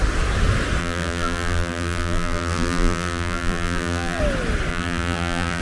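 Surf washing onto a beach in a steady, unbroken wash, with wind rumbling on the microphone.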